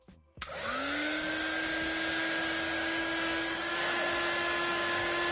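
Handheld heat gun switched on with a click about half a second in. Its fan motor quickly spins up to a steady whine over a loud rush of hot air, shrinking heat-shrink tubing over soldered wires. At the very end it is switched off and the whine starts to fall in pitch.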